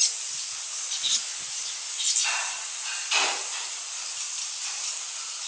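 Steady hiss with several short rustles of palm fronds as a weaver bird tugs and weaves at them; the loudest rustle comes about three and a half seconds in.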